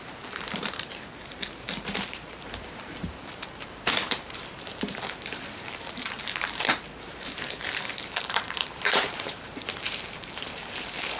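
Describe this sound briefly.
Plastic shrink-wrap being cut with scissors and torn off a paperback book: crinkling and tearing with a few sharp snaps.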